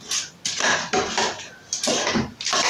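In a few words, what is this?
spoon in pot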